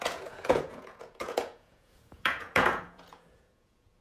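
Clear plastic clamshell packaging being handled and pulled apart: a run of sharp plastic clicks, crackles and knocks, loudest about two and a half to three seconds in.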